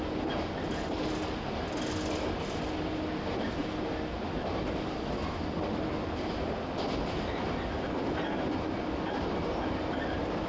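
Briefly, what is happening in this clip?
Running sound heard inside a JR 115 series 1000-subseries electric multiple unit (KuMoHa 115-1005) travelling at speed: a steady running hum under the rumble of the wheels.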